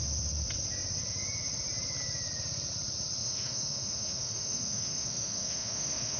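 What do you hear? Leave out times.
Steady, high-pitched insect chorus droning throughout.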